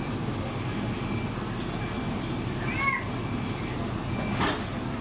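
Diesel multiple unit's underfloor diesel engine idling with a steady low rumble while the train stands at the platform. About three seconds in there is a short squeak, and near the end a brief hiss.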